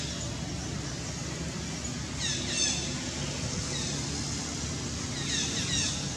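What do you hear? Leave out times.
A steady low hum of a motor vehicle's engine running.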